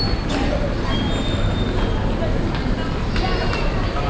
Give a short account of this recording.
At the arrival zone of Marseille airport. The sound of suitcases with different type of transportation roles inside the crowded hall and different type of steps on the stone plated ground. international city scapes - topographic field recordings and social ambiences